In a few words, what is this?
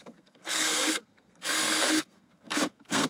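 cordless drill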